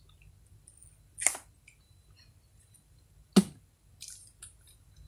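Small plastic toy packaging being handled and picked at, with soft rustles and two sharp clicks, the second and louder one about three and a half seconds in.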